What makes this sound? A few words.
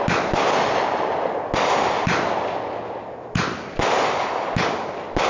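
firework cake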